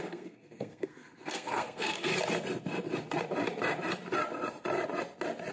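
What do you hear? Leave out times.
Kitchen knife sawing back and forth through a thin plastic bottle: a fast run of rasping strokes.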